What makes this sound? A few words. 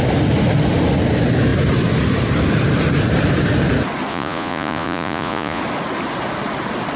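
stream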